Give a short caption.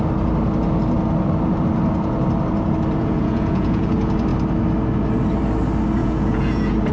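ASV RT-40 compact track loader's diesel engine running steadily, with a steady whine over a low rumble, heard from inside the cab as the machine drives and manoeuvres.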